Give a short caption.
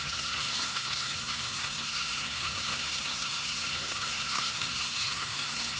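Butter sizzling steadily as it melts in a saucepan on the hob.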